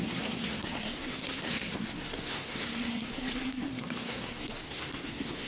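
Footsteps through dry forest floor, with irregular snaps and crackles like twigs breaking underfoot, over a low wavering hum.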